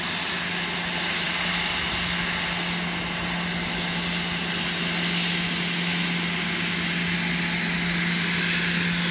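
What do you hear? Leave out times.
Twin Rolls-Royce AE 3007 turbofans of an Embraer ERJ-135LR regional jet running at taxi power: a steady low hum and jet rush that grow louder as the aircraft approaches.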